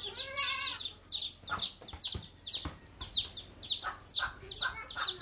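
Day-old chicks peeping nonstop: a rapid string of high, short cheeps, each sliding down in pitch. A mother hen's lower clucking calls come in about half a second in and again around four to five seconds, calling the chicks to her.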